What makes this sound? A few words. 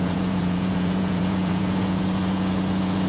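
harvester engine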